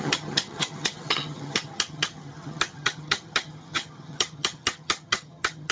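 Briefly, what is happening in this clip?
Hand hammer striking red-hot steel from a disc plough blade on a post anvil as a digging hoe is forged.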